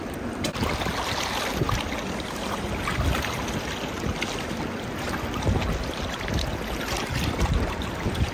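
Wind buffeting the microphone while rain falls: a steady rushing noise with scattered small taps.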